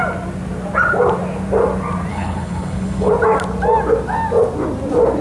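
A dog barking repeatedly, a few single barks and then a quicker run of them from about two and a half seconds in, over the steady low running of a truck's engine.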